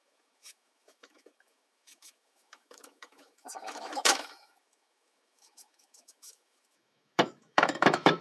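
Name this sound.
spray can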